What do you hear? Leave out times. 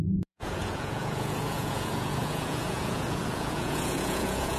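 Motorcycle riding in city traffic, heard from the rider's camera: a steady rush of wind and road noise with the engine underneath, slowly growing louder.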